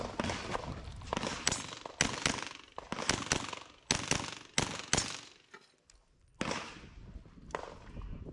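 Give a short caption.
Rapid pistol fire from a custom 2011 chambered in .357 SIG at major power factor, shot in quick pairs and fast strings with short pauses between them.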